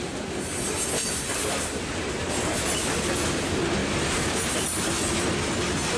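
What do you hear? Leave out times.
Freight train of covered hopper cars rolling steadily past a level crossing: continuous wheel-and-rail rumble with the clickety-clack of wheels over rail joints.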